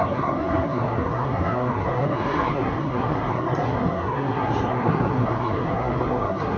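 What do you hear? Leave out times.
Steady noise inside an Odakyu 2000-series electric commuter train standing at a station platform.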